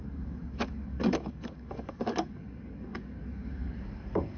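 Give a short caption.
Plastic latches clicking open and the plastic battery and cabin-air cover of a Mercedes C350 (W204) knocking as it is worked free and lifted out. There is a string of sharp clicks.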